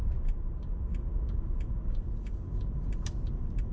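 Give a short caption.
Mercedes-Benz C220 CDI driving along, a steady low rumble of road and running noise.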